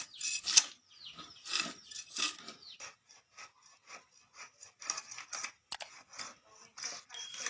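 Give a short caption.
Rohu fish being scaled and cut on a boti, a curved blade fixed upright on a wooden base: a run of short, irregular scraping strokes as the fish is drawn against the blade and the scales come off.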